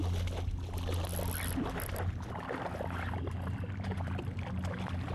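Water splashing and swishing as a hooked largemouth bass is reeled in through shallow, grassy water, over a steady low hum. There is one sharp click near the end.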